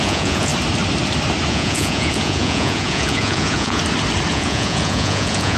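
Waterfall's rushing water, a steady even hiss, with a few faint clicks scattered through it.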